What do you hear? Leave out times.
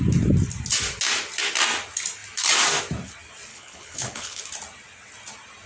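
Clear packing tape pulled off its roll in several noisy strips and pressed onto a cardboard box.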